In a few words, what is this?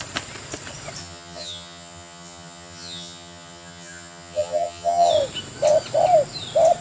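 dove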